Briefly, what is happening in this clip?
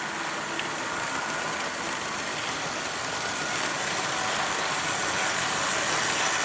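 Märklin H0 model train running on K-track.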